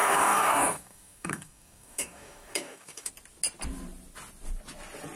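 Kitchen hand blender running steadily in a glass mug of milk, frothing it, then switched off about a second in. After it, a few sharp clicks and soft knocks as a glass mug is handled and moved on a wooden table.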